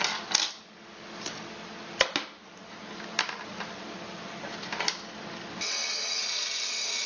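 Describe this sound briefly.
Several sharp wooden knocks and taps as the workpiece is handled and marked.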